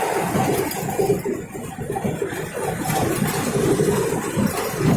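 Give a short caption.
Highway traffic noise.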